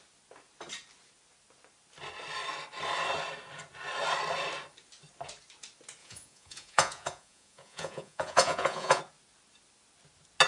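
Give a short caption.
Ceramic plates and bowls handled on a wooden table: scattered knocks and clinks as dishes are set down.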